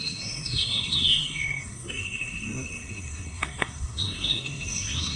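Birds calling: a rapid chattering trill comes three times, with short falling whistles in between, loudest about a second in. Under it runs a steady low rumble.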